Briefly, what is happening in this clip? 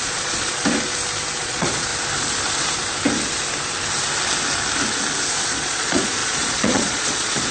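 Minced pork, banana peppers and baby corn sizzling in a stir-fry pan.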